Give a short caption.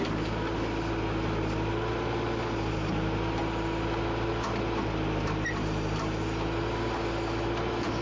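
Bobcat 863 skid steer's diesel engine starting and idling.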